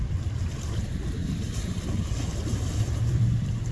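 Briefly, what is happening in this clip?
Wind buffeting the microphone with a low, steady rumble, over the wash of small waves on the shore.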